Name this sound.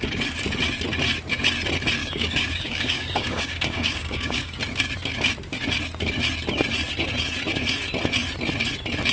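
spoon scraping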